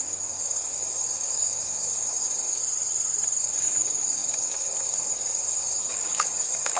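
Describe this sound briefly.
Insects chirring in a steady, continuous high-pitched buzz.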